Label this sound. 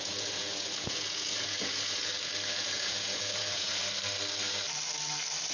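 frying food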